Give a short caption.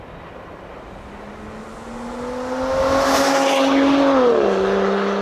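A road vehicle passes close by.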